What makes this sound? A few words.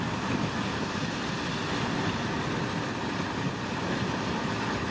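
vehicle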